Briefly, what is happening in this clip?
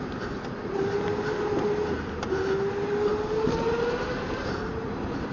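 Electric go-kart motor whining from the onboard seat, its pitch rising and falling with speed through the corners, over a rushing noise of tyres and air.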